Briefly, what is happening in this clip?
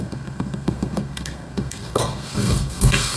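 Sharp clicks and taps of pens, a pencil and a plastic fidget spinner being handled and set down on a tabletop.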